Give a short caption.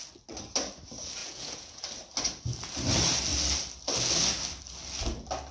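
Clear plastic wrap rustling and crinkling as it is pulled off a multicooker, with scattered small clicks and knocks.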